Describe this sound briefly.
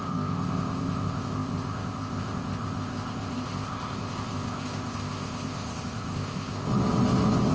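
Micro steam boiler running on low: its burner and blower run steadily while steam jets hiss out of the outlet pipe.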